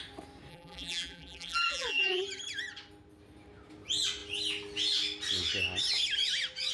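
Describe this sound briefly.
Caiques calling: a run of high, quickly gliding parrot calls.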